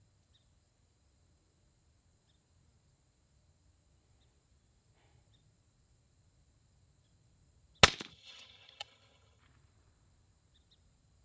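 A single rifle shot from a suppressed AR-15 firing .223 55-grain ammunition, about seven and a half seconds in: a sharp crack with a short echoing tail, and a light click about a second after it.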